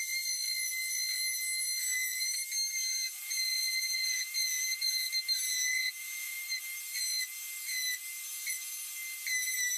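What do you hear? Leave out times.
Electric orbital sander running on a plywood countertop: a loud, high-pitched motor whine over the hiss of sandpaper on wood, rising and falling as it is pressed and moved.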